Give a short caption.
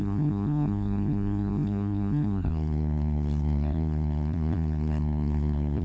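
A car-audio system of twelve 15-inch subwoofers in a large fourth-order bandpass box, playing a bass-heavy track loud, heard inside the vehicle's cabin.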